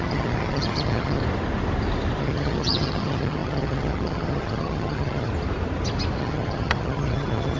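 Steady low outdoor background rumble with a few faint, short bird chirps over it, one a quick falling chirp about three seconds in.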